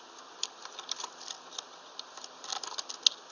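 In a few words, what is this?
woodpecker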